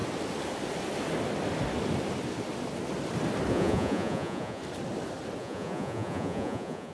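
Sea waves washing on a shore, rising in two slow swells and then fading out to silence near the end.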